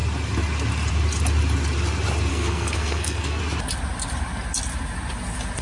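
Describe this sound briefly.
Steady low rumble of a vehicle.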